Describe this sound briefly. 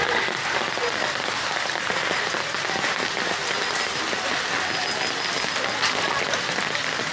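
Heavy rain falling, with many separate drops striking close by.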